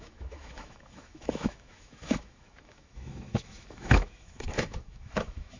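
Irregular footsteps and handling noises with a few sharp knocks, the loudest about three and a half seconds in.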